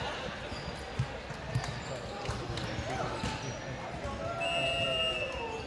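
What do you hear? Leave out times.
Voices chattering in a large gym.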